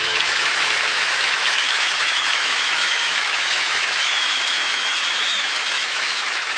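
Studio audience applauding steadily as the band's last notes die away in the first half-second, with a thin high tone heard through the middle.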